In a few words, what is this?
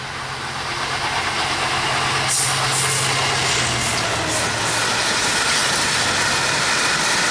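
freight train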